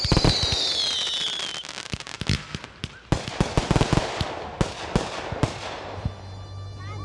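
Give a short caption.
Consumer fireworks going off in a rapid string of bangs and crackles.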